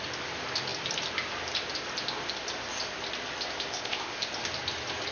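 Small flour-battered mairo fish deep-frying in hot oil: a steady sizzle dotted with many small crackles and pops, the fish still cooking toward golden brown.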